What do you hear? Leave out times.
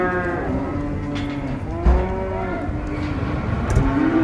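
Many cattle mooing over one another, their calls overlapping almost without a break.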